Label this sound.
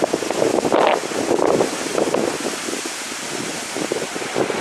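wind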